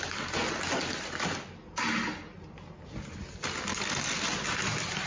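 Plastic grocery packets and a carry bag rustling and crinkling as they are handled, with a louder rustle about one and a half seconds in.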